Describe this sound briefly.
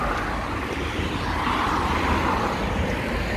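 Town street ambience: vehicles passing one after another, each swelling and fading, over a steady low rumble.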